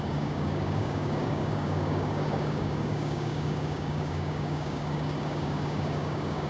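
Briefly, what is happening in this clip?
Steady machine hum: a constant low drone over an even rushing noise, unchanging throughout.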